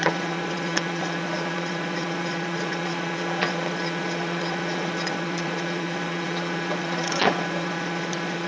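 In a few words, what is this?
screwdriver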